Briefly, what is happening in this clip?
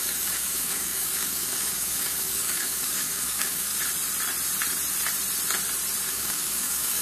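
Beef burger patties sizzling steadily in a hot ridged grill pan.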